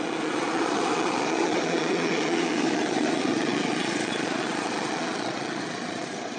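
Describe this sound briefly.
A motor vehicle passing by.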